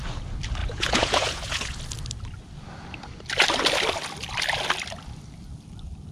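Hooked fish thrashing and splashing at the water's surface about half a second in. A louder splash of water follows near the middle as a hand reaches in and grabs the fish.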